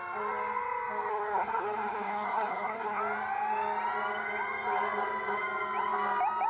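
Several fire engine sirens wailing at once, their pitches slowly rising and falling and overlapping, with a few quick short chirps about two-thirds of the way through.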